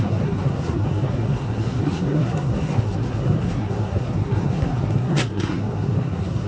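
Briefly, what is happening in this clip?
Cabin noise inside a Class 390 Pendolino electric train running at speed: a steady low rumble of wheels on rail and the running train.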